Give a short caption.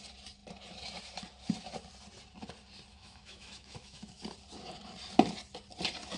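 Hands opening a cardboard shipping box: scattered scrapes, taps and rustles of cardboard flaps being pulled and folded back.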